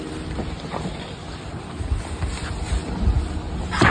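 Wind buffeting the microphone in uneven low rumbles, with a sharp wooden knock right at the end as the top bar hive's wooden side panel is handled.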